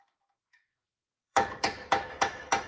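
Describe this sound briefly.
Hammer striking a punch to drive a front brake caliper pin out of a Lexus GX470 caliper.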